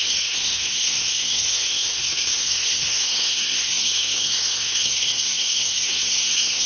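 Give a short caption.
H2O Mop X5 handheld steam cleaner jetting steam through its nozzle: a steady, high hiss that does not let up.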